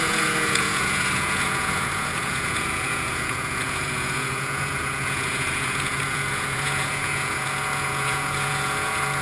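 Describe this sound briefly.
Snowmobile engine running steadily while riding.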